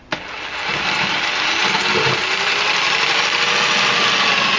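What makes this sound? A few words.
jigsaw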